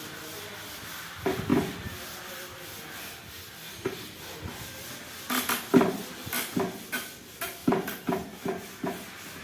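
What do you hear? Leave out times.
Hand woodworking on a laminated board edge.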